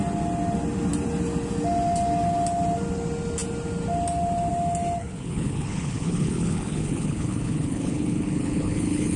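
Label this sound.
crossing alarm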